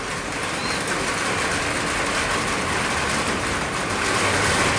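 Light rain falling: a steady, even hiss of drops.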